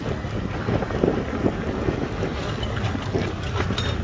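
Wind buffeting the microphone over the steady, low chugging of a công nông farm truck's single-cylinder diesel engine, with a few sharp clicks and rattles near the end.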